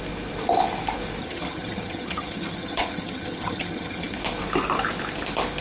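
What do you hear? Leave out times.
Scattered light clinks and knocks of a mug against a pot and a glass jar while hot sugar syrup is scooped and poured into a three-litre jar of fruit compote for canning.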